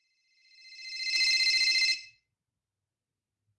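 A phone ringtone ringing once: several steady high pitches swell louder over about a second and cut off about two seconds in.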